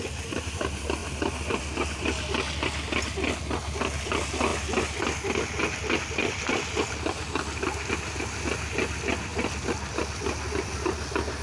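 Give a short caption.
Pani puri dough rounds deep-frying and puffing up in hot oil in an iron kadhai, a steady sizzle, while a slotted ladle stirs and turns them.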